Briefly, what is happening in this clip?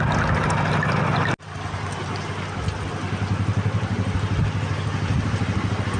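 Wind buffeting the microphone as a fluttering low rumble.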